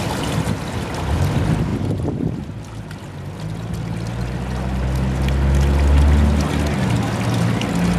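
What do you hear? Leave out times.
Shallow creek water running and splashing as chum salmon thrash their way upstream in the shallows.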